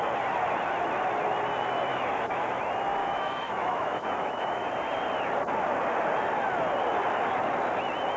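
A large stadium crowd cheering a home run, with steady noise from many voices. Shrill whistles glide up and down above it.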